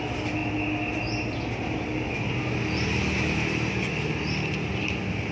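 A bird giving short, high chirps about every second and a half over a steady background hum.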